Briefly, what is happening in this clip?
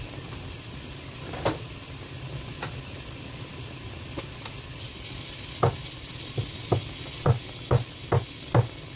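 A small pan of radish in broth bubbling on the stove.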